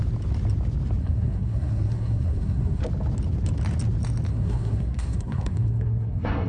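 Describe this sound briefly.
Plaster walls cracking and crumbling: a deep steady rumble under dense crackling and small ticks.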